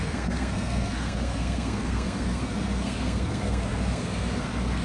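Hot spring water pouring steadily into an indoor tiled bath from a stone inlet basin, a continuous splashing rush with a low rumble underneath and one small tap about half a second in.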